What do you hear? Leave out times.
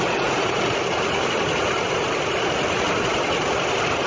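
Isuzu-built petrol engine of a 1995 Holden Rodeo running steadily at idle, with its new alternator/water pump belt turning.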